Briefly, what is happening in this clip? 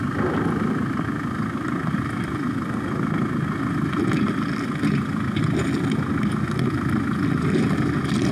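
Off-road 4x4's engine running at low speed as the vehicle crawls over a rocky track, with scattered knocks of stones under the tyres.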